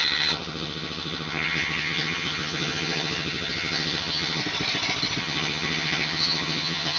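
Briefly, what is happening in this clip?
Small air-cooled motorcycle engine fitted to a homemade scrap-built tractor, running steadily at idle.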